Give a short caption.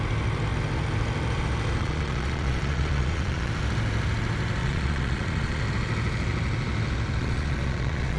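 Antique farm tractor engine running steadily at an even speed, heard from on board the tractor.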